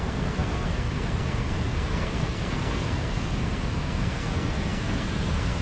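Mountain waterfall rushing steadily: an even, unbroken noise of falling water, heaviest in the low end.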